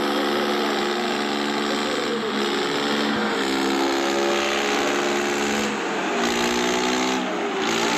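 Tractor diesel engines held at high revs under heavy load in a tug-of-war pull. The engine note sags and recovers every second or two as it strains. Shouting from the crowd comes in near the end.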